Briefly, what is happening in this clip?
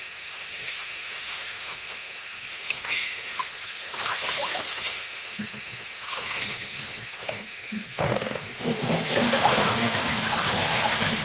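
Kitchen tap running steadily into a plastic basin in a stainless-steel sink, with water splashing.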